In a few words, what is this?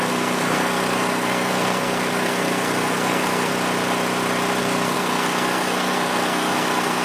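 power tool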